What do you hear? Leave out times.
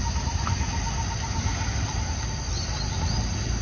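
Steady high-pitched drone of insects in forest undergrowth over a low rumble.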